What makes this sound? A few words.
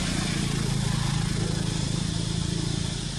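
vehicle engine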